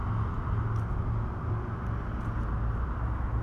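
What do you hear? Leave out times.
Road traffic: a steady low rumble of passing vehicles.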